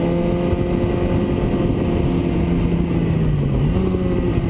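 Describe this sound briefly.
Car engine pulling hard through a run of bends, its revs climbing and falling several times.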